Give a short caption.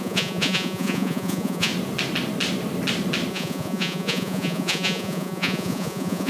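Chalk tapping and scratching on a chalkboard as words are written, in irregular clusters of short clicks with brief pauses between, over a steady low room hum.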